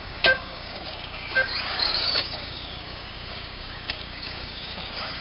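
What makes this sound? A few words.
ambience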